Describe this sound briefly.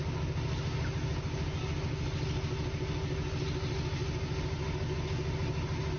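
Diesel engine of a Sri Lanka Railways Class M9 diesel-electric locomotive idling at a standstill: a loud, steady, deep drone that doesn't change.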